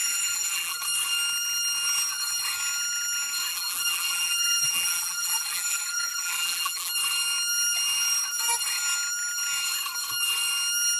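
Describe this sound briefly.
Sainsmart Genmitsu 3018-PRO CNC router carving plywood: the spindle runs with a steady high whine as the bit cuts along the engraving path.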